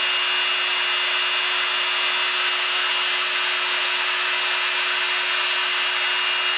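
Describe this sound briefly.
Proxxon MF 70 micro milling machine with a CNC conversion, milling aluminium.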